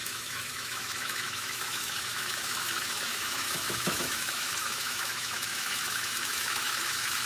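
Chicken wing flats deep-frying in hot corn oil in a steel pot: a steady, dense sizzle and crackle. A brief knock about halfway through.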